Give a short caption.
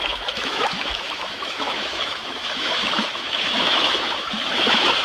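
Running water rushing steadily, swelling and easing a little in loudness, with a constant high hiss in it.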